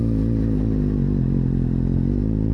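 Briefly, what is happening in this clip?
2012 Suzuki GSR750's inline-four running through a Scorpion Red Devil aftermarket silencer.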